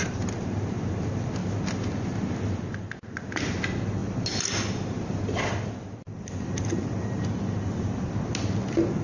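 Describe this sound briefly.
Plastic handling noises from a black plastic birdhouse-shaped bark-controller casing and its white plastic cover being turned over and fitted. Scattered scrapes and clicks.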